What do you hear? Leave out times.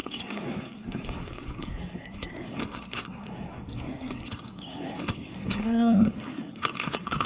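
Scattered clicks, knocks and rustles as a jack pike is handled and a lure is worked free of it among bankside vegetation.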